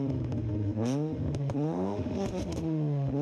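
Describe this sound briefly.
Honda Brio's four-cylinder engine revved repeatedly through an Ironcrafts ProCircuit aftermarket muffler.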